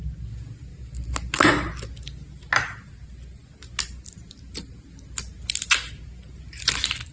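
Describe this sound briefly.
Slime and its add-ins being handled, making scattered sharp clicks and crackles.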